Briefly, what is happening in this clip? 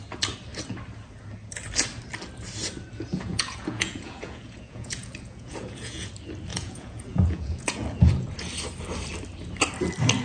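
Close-up eating sounds: wet chewing and lip smacking with irregular clicks, from rice and curry being eaten by hand.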